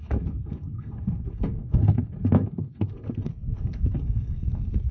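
Small waves lapping and slapping against the hull of a small fishing boat, with irregular small knocks and wind buffeting the microphone.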